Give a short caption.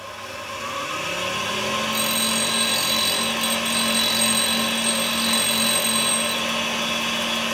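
Homemade tool-sharpening machine with a 100 mm diamond cup wheel switched on.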